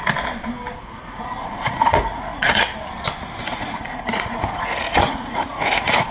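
Cardboard watch box being handled and opened by hand: the card flap scraping and rustling, with irregular taps and snaps, the sharpest a little over one and a half seconds in.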